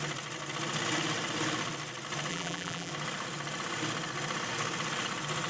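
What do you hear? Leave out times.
Domestic sewing machine running continuously as it stitches a seam through fabric.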